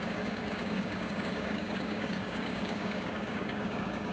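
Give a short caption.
Engine of a Uragan multiple rocket launcher truck running steadily at idle, a continuous low mechanical drone that shifts in tone several times.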